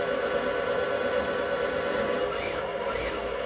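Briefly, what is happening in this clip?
CNC lathe spindle running with a steady motor whine while a drill bores into a spinning aluminium workpiece.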